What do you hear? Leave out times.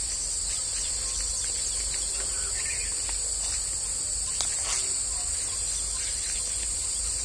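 Steady chorus of insects, a continuous high trill held at two pitches, over a low rumble.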